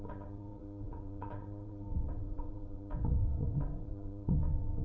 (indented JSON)
{
  "title": "Utena, Lithuania, lamp pole vibrations",
  "date": "2021-11-05 17:30:00",
  "description": "Geophone on tall lamp pole.",
  "latitude": "55.52",
  "longitude": "25.61",
  "altitude": "111",
  "timezone": "Europe/Vilnius"
}